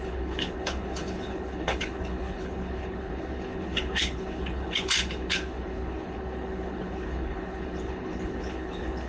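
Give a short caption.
Caulking gun being handled and loaded with a tube of construction adhesive.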